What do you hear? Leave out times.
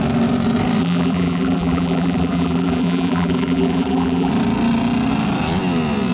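Two tuned 125 cc trail-bike engines revving at a drag-race start line, their pitches rising and falling and crossing each other as the riders blip the throttles before the launch.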